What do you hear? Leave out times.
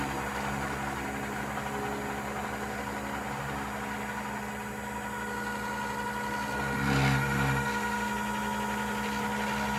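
Flatbed tow truck's engine running steadily.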